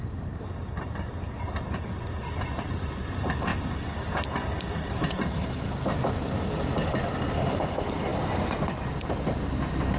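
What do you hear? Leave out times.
A line of railroad motorcars (rail speeders) running past one after another, their engines running under a steady low hum, with frequent sharp clicks of the wheels over the rail joints.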